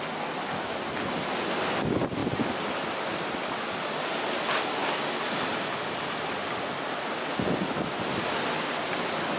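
Thunderstorm wind and rain: a steady, loud rushing hiss, with gusts buffeting the microphone about two and seven seconds in.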